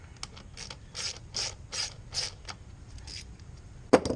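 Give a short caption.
Socket ratchet wrench clicking in short runs of rapid clicks as the 8 mm bolts of the plastic rear brake caliper guard are backed out.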